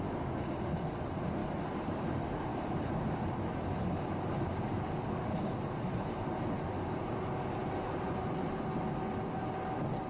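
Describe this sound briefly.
Blackpool Twin Car tram running along the track, heard from inside the passenger saloon.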